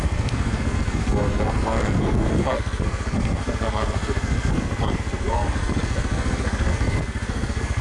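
People's voices talking over a steady, low, evenly pulsing engine hum.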